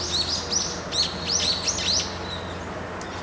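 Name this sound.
songbird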